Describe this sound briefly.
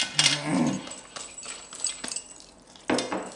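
Two people eating rice and chicken curry by hand from steel plates: chewing and mouth noises, fingers scooping and mixing rice against the metal plates, and rings clinking on the steel, in scattered short bursts with a few brief low throaty sounds.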